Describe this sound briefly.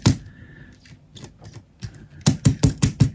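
Hair stacker holding a clump of elk hair, tapped rapidly on the tabletop to even up the hair tips.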